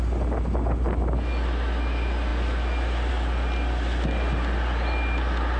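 A heavy vehicle's backup alarm beeps faintly about once a second over a steady low rumble of outdoor worksite noise. The beeping begins a little over a second in.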